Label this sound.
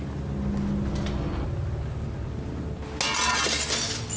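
breaking glass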